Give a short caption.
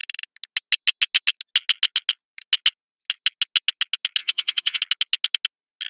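Mallet blows driving a new wheel bearing race into a truck's front hub-and-rotor.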